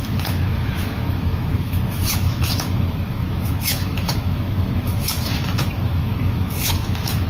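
Pokémon trading cards being flipped through by hand, each card slid off the stack with a short papery swish and flick, roughly once a second at an uneven pace.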